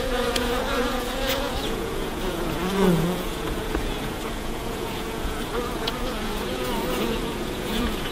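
Honey bees buzzing in an open hive: a faint, steady hum from many wings, its pitch wavering, swelling briefly about three seconds in.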